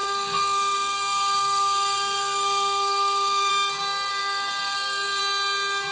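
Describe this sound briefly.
CNC router spindle whining steadily as its bit cuts cabinet door panel profiles into MDF board.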